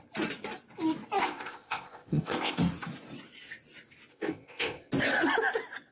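Small dog giving short, high squeaky whimpers about two and a half seconds in, amid many irregular clicks and knocks.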